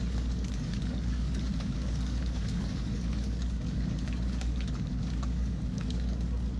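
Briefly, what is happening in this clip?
Fishing boat's engine running steadily with a low, pulsing drone, over churning water and a dense crackle of salmon splashing and flapping in the net as it comes aboard.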